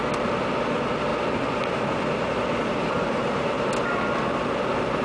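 Steady road and engine noise inside a moving car's cabin, with a few faint clicks.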